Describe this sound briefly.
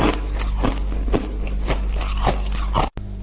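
Hard shaved ice being crunched and chewed in the mouth.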